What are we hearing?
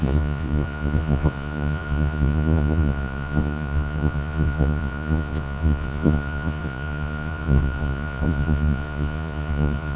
Sound effects > Vehicles
Chappy Ferry Ride
The Chappy Ferry taking passengers and vehicles across the bay from Edgartown on Martha's Vineyard over to Chappaquidick island. The same (or similar) ferry that is seen in the classic 1975 film "Jaws".
island, motor